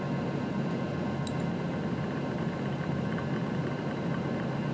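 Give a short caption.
Steady low room hum with a few faint glass clinks as a small glass beaker is set down on a hot plate and handled.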